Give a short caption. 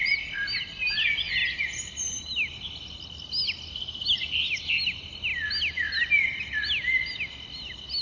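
Nature ambience of crickets trilling steadily and birds chirping in quick, overlapping calls.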